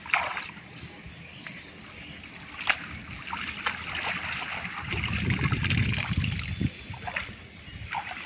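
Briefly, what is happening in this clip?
Shallow water splashing and sloshing as a bamboo fish trap is dragged and lifted out of it, with scattered knocks and scrapes of the bamboo slats.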